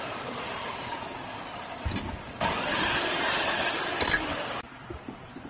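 A motor vehicle's engine running in the background, with two short scratchy bursts about two and a half and three and a half seconds in and a sharp tap soon after.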